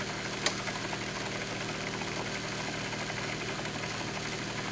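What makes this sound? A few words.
torch flame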